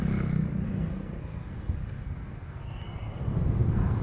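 Motorbike engine and street traffic noise, a steady low drone that eases off in the middle and picks up again near the end, with a short faint high tone about three seconds in.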